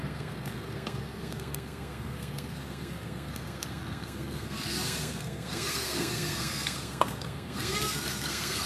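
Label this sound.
traffic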